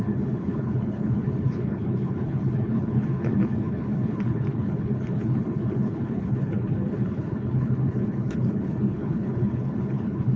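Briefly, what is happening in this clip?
Steady low roar of a jet airliner in cruise heard inside the cabin.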